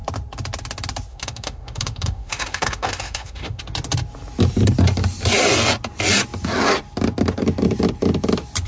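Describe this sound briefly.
Rapid, irregular tapping and clicking of long fingernails on a Mercedes-Benz's infotainment touchscreen and centre-console buttons.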